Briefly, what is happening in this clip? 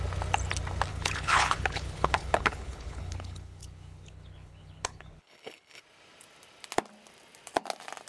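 A car tyre rolls over objects one after another and crushes them with sharp cracks, pops and crunching of plastic and hard candy.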